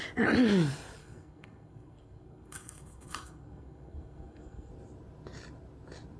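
A brief falling-pitch vocal sound from the woman, then two short crisp crunches about two and a half seconds in as she bites into a chocolate-coated snack stick, followed by faint chewing.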